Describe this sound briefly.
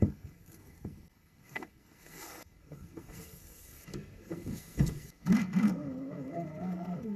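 Objects being handled: scattered knocks, clicks and rustling.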